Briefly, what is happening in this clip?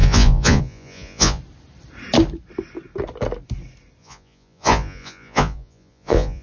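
Clear slime pressed flat, stretched and squeezed by hand, giving sticky clicks and small pops as it pulls off the palms and fingers.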